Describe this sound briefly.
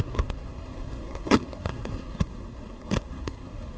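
Footsteps on the steel grating and plates of an old rusty railway bridge.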